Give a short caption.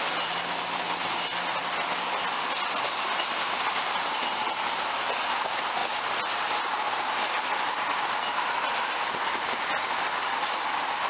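Amtrak Superliner passenger train rolling past on the yard tracks: a steady rumble of wheels on rail.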